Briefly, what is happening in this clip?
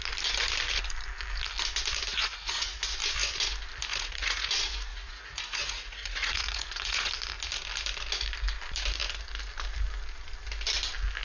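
Marbles clattering and rolling down a motorized plastic marble run's tracks and tubes.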